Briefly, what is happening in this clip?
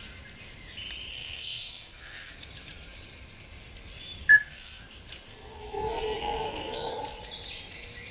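Several forest birds calling and whistling over a steady background hiss.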